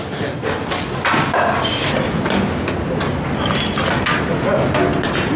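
Scattered knocks and clanks of firefighting equipment being picked up and handled, with faint voices in the background.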